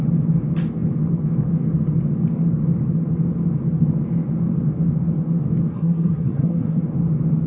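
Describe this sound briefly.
Steady low hum of room noise, with a few faint scattered clicks from small plastic and metal drone parts being handled.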